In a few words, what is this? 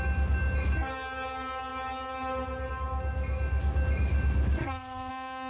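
train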